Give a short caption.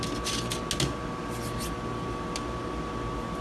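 A small domino set down on a tray.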